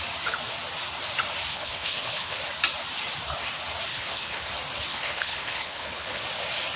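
Steady hiss of rain falling, with a few faint short clicks from eating and picking food off a metal tray.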